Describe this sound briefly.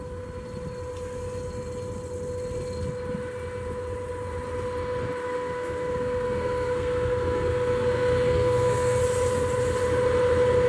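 TGM6A diesel-hydraulic shunting locomotive approaching and passing with a short freight train.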